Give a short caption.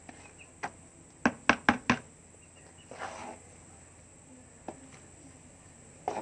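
Hand trowel scooping and scraping wet cement mortar in plastic paint buckets.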